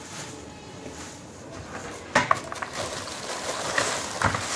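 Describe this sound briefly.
Clear plastic packaging bag rustling as a portable gas stove is unwrapped and handled.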